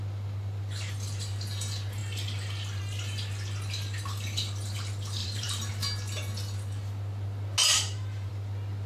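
Water running from a dispenser tap into a glass for several seconds, then one sharp clink of dishware about seven and a half seconds in. A steady low hum sits under it all.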